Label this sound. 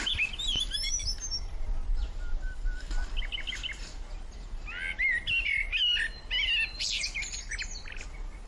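songbirds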